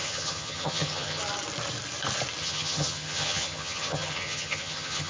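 Chopped onions and tomato paste sizzling in a pot as a wooden spoon stirs them, with a few light knocks of the spoon against the pot. The onions are being softened over high heat in the paste.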